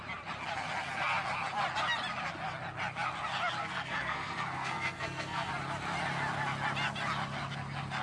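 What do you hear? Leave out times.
A flock of domestic geese honking continuously in a dense, overlapping clamour as they crowd the fence to be fed.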